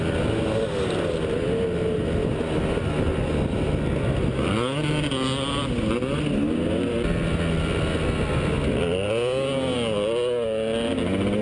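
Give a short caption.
Dirt bike engine being ridden hard. Its pitch climbs and drops back again and again as the throttle is opened and eased.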